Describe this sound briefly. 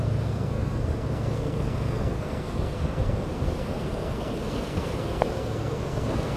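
Flybridge motor yacht's inboard engines running at cruising speed with a steady low drone, mixed with wash and breaking waves and wind buffeting the microphone.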